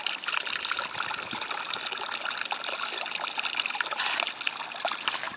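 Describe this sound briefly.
Water jets of an inflatable sprinkler splash mat spraying steadily and falling back onto the mat.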